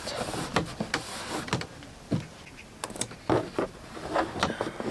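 Hands rubbing stickers down onto a hard plastic 10-litre water carrier: fingers scrape and rub over the plastic, with scattered sharp clicks and taps as the container is gripped and handled.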